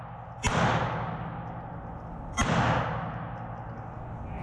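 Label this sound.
handgun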